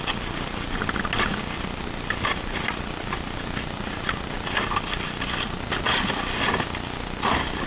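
Scattered clicks and knocks of rubbish being handled and rummaged through, with one sharper knock about a second in, over a steady background noise.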